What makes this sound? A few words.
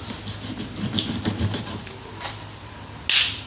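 blade cutting plastic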